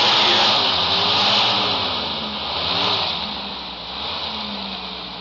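4x4 SUV engine revving up and down under load as it crawls through deep mud ruts on a slope, its pitch rising and falling several times over a steady rushing noise.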